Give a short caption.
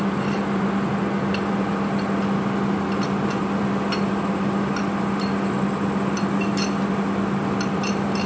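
Scattered light metallic clinks of hand tools, a long wrench bar and a pry bar, on the cast housing of a JCB 3CX backhoe loader's axle as it is unbolted and pried apart to reach the brake linings. A steady mechanical hum runs underneath. The sound drops out briefly.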